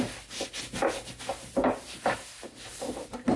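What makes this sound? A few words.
scrubbing wipe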